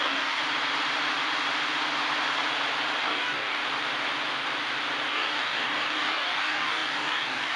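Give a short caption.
Hexacopter's electric motors and propellers running steadily in flight, heard up close from a camera on the frame: a rushing hiss with a steady high whine and a lower hum.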